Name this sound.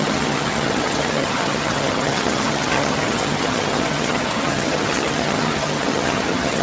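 rain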